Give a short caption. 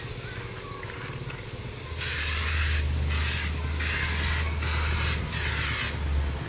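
Compressed-air paint spray gun hissing in repeated bursts as the trigger is pulled and released, spraying paint onto wooden speaker cabinets. A low steady drone runs underneath for long stretches.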